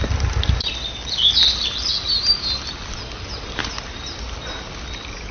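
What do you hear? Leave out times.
Small songbirds singing short chirping, twittering phrases.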